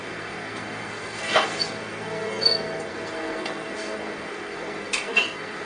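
A steel blowpipe is turned at the glory hole to reheat the glass, giving a few light metallic clinks, including one short ringing clink about a third of the way in, over the glory hole's steady hum.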